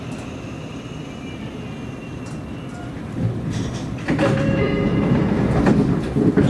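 Seibu Railway electric commuter train running, heard from inside the car as a steady rumble of wheels and running gear. About four seconds in it grows louder, and a whine of several steady tones joins the rumble.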